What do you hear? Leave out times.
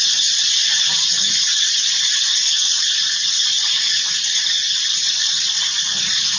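Steady, high-pitched drone of insects with no break.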